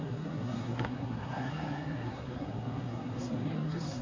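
Steady low machinery hum, with a few light clicks and rustles as the multimeter probe leads are handled.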